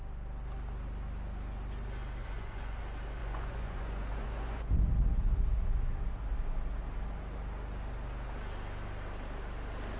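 Pickup truck engine idling with a steady low hum; about four and a half seconds in, the low rumble swells much louder for a second or two, then settles back to idle.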